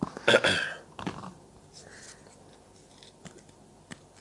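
Handling noises from unboxing headphone accessories: a short burst of card-and-packaging rustling in the first second or so, then a few light clicks and taps on the table near the end.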